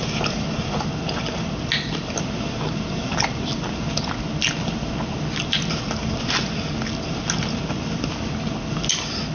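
A person biting into and chewing a mouthful of Burger King Whopper close to the microphone, with short wet mouth clicks and smacks about once a second over a low steady hum.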